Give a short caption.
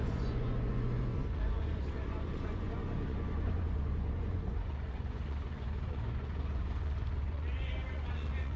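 Small open tour boat's motor running steadily as it heads into a sea cave, with people's voices speaking and exclaiming several times over it.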